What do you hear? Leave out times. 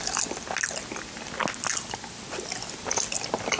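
Close-miked biting and chewing of colourful fruit yanggaeng (sweet bean jelly): a steady stream of sharp, wet clicks and crunches.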